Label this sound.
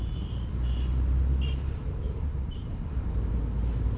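car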